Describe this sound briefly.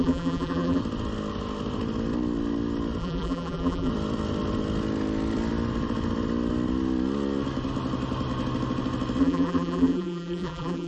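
Dirt bike engine running on a trail ride, its revs rising and falling continually with the throttle, with a couple of brief drops in pitch and level.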